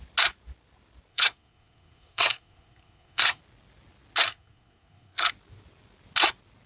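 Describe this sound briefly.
Wall clock ticking.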